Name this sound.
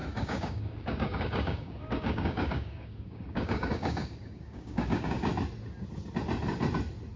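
train wheels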